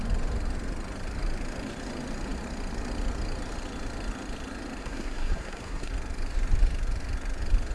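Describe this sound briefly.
Wind rumbling on a clip-on microphone while riding a bicycle, with faint tyre and bike noise beneath; the rumble rises and falls unevenly.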